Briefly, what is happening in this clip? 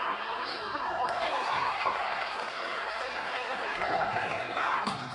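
Live basketball game sound in a gymnasium: many overlapping voices from players and crowd, with a basketball bouncing on the hardwood floor.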